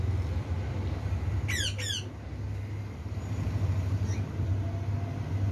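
Cockatiel giving two quick, falling squawks in a row about one and a half seconds in, with a few faint chirps later, over a steady low hum.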